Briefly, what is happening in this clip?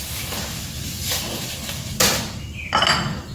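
Dishes and metal utensils clinking and knocking together.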